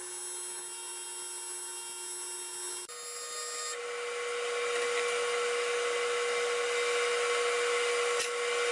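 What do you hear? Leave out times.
AC TIG welding arc on aluminium, a PrimeWeld 325X, tacking and welding the joint: a steady, high-pitched electrical buzz.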